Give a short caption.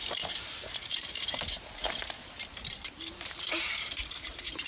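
Light metal clinks and scrapes of a camping stove's fittings as it is screwed onto the threaded valve of a screw-on gas cartridge, a dozen or so short clicks at an uneven pace. A steady low rumble of wind on the microphone lies under them.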